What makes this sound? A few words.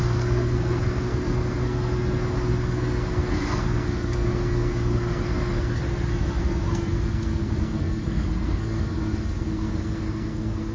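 car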